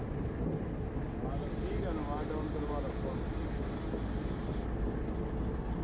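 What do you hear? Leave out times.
Kato 50-ton mobile crane's diesel engine running steadily at work, a constant low rumble with a steady hum over it, with faint voices now and then.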